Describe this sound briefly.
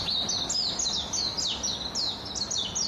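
Birds chirping in rapid runs of short down-slurred notes, in three bouts with brief pauses between them, over a steady background hiss.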